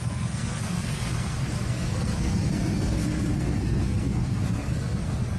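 Steady low rumble with an even hiss of outdoor background noise, with no single distinct event standing out.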